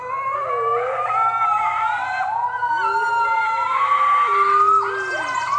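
Red wolves howling together: several overlapping howls that glide slowly up and down in pitch, among them the high, thin howl of a six-week-old red wolf pup.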